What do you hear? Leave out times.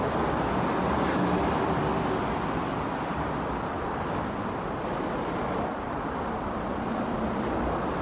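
Steady hum of road traffic, with a few faint knocks and clicks.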